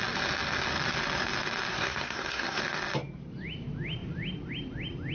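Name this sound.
arc welder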